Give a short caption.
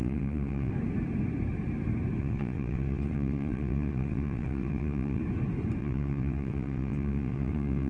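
Steady low rumble of a jet airliner's engines and airflow, heard inside the cabin during descent.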